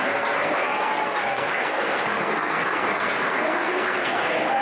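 A crowd of guests applauding, steady massed clapping with no let-up.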